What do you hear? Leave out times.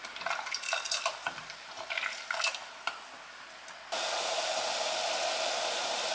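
Wooden spoon stirring chili-sugar syrup in an enamel saucepan, with scattered clicks and scrapes against the pot.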